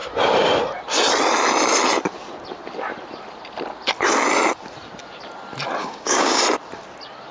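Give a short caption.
A person slurping chewy spicy cold jjolmyeon noodles in about five loud, short slurps, with wet chewing and lip-smacking clicks between them.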